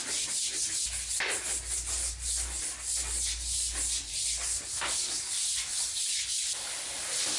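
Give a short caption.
Small stiff-bristled hand brush scrubbing a wet ceramic tile floor, quick repeated scratchy strokes.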